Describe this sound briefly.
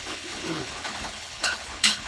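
Diced cured pork sizzling steadily in a wok while being stir-fried.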